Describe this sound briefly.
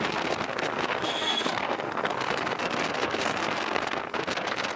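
Riding-speed wind and wet-road tyre noise on a motorcycle-mounted action camera's microphone: a steady, crackly hiss.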